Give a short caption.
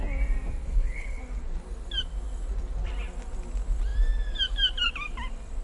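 Yellow-rumped cacique calling at its nest hole: clear, arched whistled notes in scattered groups.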